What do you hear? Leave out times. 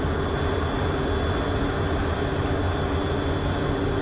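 Twin General Electric F414 turbofans of an F/A-18E/F Super Hornet running steadily, heard from the cockpit: a loud, even jet rumble with a constant high whine over it.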